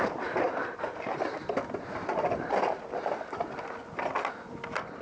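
Handling noise from a body-worn action camera that has been knocked loose: rustling and scraping against the microphone, broken by irregular knocks and a few sharp clicks.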